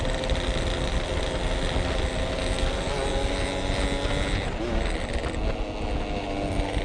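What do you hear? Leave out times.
Yamaha RX-King two-stroke single-cylinder motorcycle engine running under way at cruising speed.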